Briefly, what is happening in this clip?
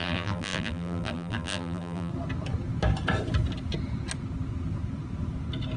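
Handling noise of a mini PC and its VESA mount bracket on a wooden desk.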